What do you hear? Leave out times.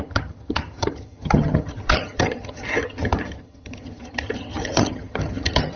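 A cardboard toy box being opened by hand: flaps pulled and torn open and a clear plastic tray slid out and handled, giving a busy run of rustles, crinkles, scrapes and small clicks.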